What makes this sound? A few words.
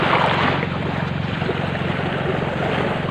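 boat engine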